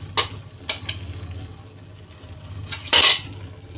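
Metal spoon knocking against a kadhai: a few light clinks in the first second, then one loud clank with a short ring about three seconds in, as it starts stirring the thick curry.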